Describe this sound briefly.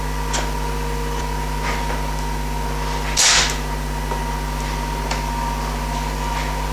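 Festool Conturo KA65 portable edge bander running with a steady hum as it feeds glued edging around a curved panel edge. A few sharp clicks cut in.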